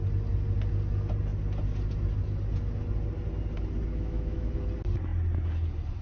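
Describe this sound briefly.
Hyundai shuttle minibus driving.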